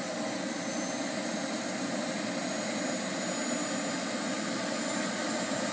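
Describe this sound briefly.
Model jet's small gas turbine engine running on the ground: a steady rushing noise with a high whine that slowly climbs in pitch.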